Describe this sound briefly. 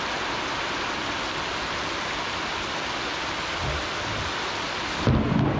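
Heavy rain falling steadily.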